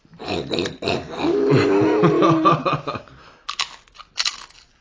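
A person's wordless voice for about three seconds, then a few sharp crunches as a child bites into and chews a fried tortilla chip.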